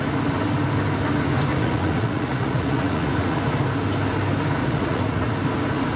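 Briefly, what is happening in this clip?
A running kitchen appliance hums steadily and low, unchanging throughout.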